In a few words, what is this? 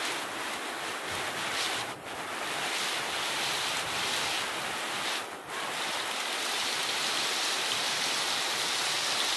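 rain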